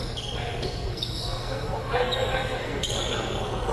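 Basketball shoes squeaking on a hardwood gym floor during a game, many short high squeaks that come and go at different pitches, in a large echoing gym.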